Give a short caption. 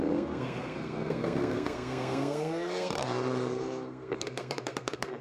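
A VW Golf 6 GTI's turbocharged four-cylinder accelerates hard away, its engine note climbing again and again through the gears. As it fades, there is a long fast string of sharp pops.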